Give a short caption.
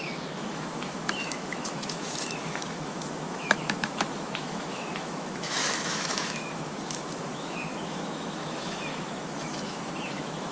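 Outdoor background by a lake.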